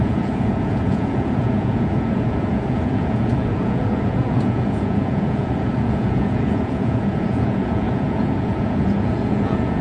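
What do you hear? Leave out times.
Inside an E6-series Komachi Shinkansen car pulling into a station.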